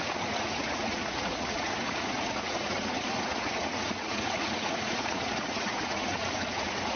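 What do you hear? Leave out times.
Fast-flowing forest creek, a steady babbling rush of water.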